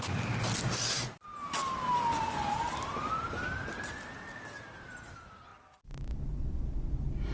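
A siren wails: its pitch dips, then rises and slowly falls as it fades away and cuts off. Before it comes low background noise with a few clicks, and after it, suddenly, a louder steady low rumble.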